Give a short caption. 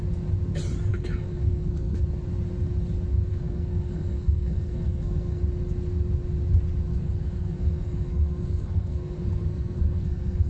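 Airliner cabin noise while taxiing after landing.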